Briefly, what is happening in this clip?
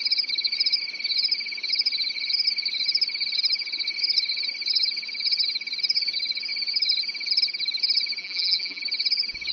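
Steady chorus of insects trilling in rapid pulses at two high pitches.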